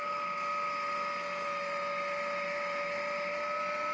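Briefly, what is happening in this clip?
Electric meat grinder running steadily, a motor whine with two steady tones over a hum.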